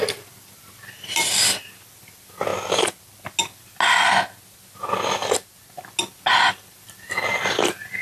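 Soup slurped off a metal spoon in a series of short sips, picked up close by a clip-on microphone, with sharp clinks of the spoon against a glass bowl in between.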